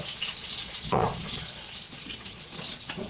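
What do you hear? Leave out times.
Knocks of a chorizo and a kitchen knife on a wooden cutting board.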